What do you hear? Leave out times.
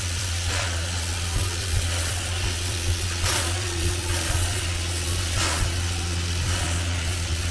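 C11 tank steam locomotive with steam up.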